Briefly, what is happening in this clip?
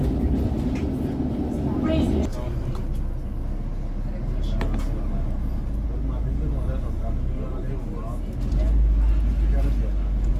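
Cabin noise of a moving London double-decker bus: steady engine and road rumble.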